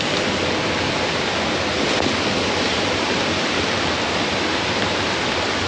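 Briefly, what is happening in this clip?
River water rushing steadily, with a few short clicks now and then.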